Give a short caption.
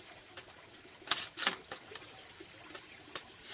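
Irregular light clicks and taps, some in quick clusters, with a faint watery trickle beneath.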